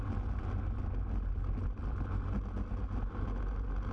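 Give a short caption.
Racing go-kart engine running hard through a lap, picked up close by an onboard camera: a loud, continuous engine note with small shifts in engine speed as the kart goes through corners and straights.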